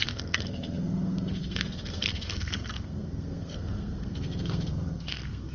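Tabby cat biting and chewing a toy mouse close to the microphone: bursts of crunchy, crackling clicks and grass rustling, with a low rumble underneath.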